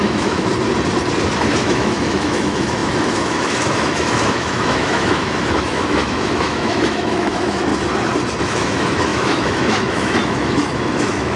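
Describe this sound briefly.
Freight train's tank cars and covered hoppers rolling past close by: a steady, loud rumble of steel wheels on rail, broken by repeated clicks as the wheels cross rail joints.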